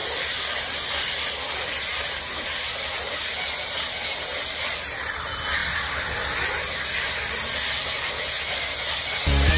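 Steady hiss of a tractor-drawn round bale wrapper at work, winding white stretch film round a grass bale for silage.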